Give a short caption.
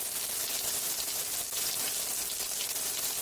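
Steady rain: an even hiss dotted with many small, sharp drop ticks.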